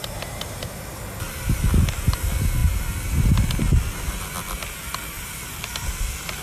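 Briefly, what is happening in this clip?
Small electric motor and gearbox of a radio-controlled off-road truck whining faintly under load as it tows a trailer through mud, over a steady hiss with scattered small ticks. A few short low thumps come and go.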